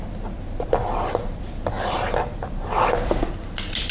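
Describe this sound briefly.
Card-box packaging being handled off camera.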